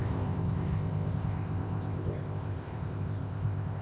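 Class 395 Javelin electric multiple unit pulling away from the platform, its steady low electrical hum and rolling noise slowly fading.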